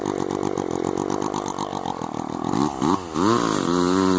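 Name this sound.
chainsaw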